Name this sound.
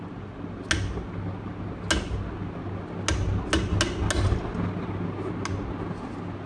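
screwdriver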